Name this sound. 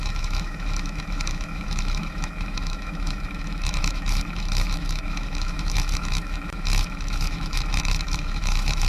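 wind noise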